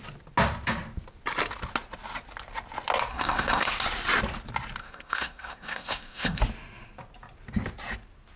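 A Hot Wheels blister pack being torn open by hand: the cardboard backing ripping and the plastic bubble crackling in irregular bursts, trailing off near the end.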